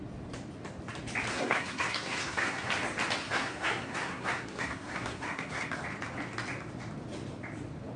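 Audience clapping in a hall, starting about one and a half seconds in, loudest for a few seconds and dying away near the end.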